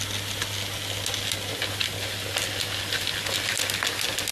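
A low steady hum with scattered small clicks and crackles that come thicker toward the end, then a brief dropout.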